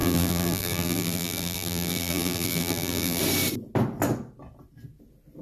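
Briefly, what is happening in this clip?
Cordless drill running steadily under load, boring into a part stuck on a vacuum pump's motor shaft to destroy it and get it off.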